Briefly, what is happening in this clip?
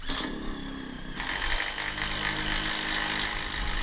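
Cordless drill driving screws into steel roof sheeting.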